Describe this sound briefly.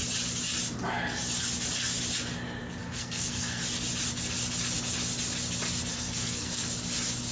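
Rapid back-and-forth hand-sanding of a steel air-rifle barrel with fine-grit abrasive, a continuous scratchy rubbing broken by a few short pauses. The barrel is being smoothed of the ridges left by factory machining before polishing.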